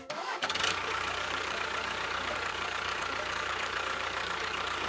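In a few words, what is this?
motor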